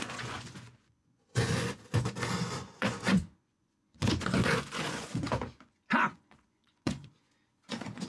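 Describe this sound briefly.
Plastic and packing material crinkling and rustling with sharp crackles as it is pulled out of a cardboard box.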